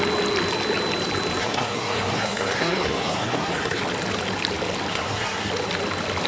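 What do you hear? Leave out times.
Steady rush of a creek, with the faint whine of an RC crawler's Holmes Hobbies 550 21T brushed motor rising and falling in pitch as it crawls slowly over rocks.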